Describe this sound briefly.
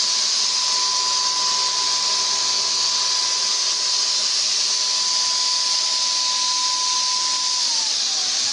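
Electric HVLP paint sprayer's turbine switching on and running, its whine climbing quickly to a steady high pitch under a loud rushing hiss of air.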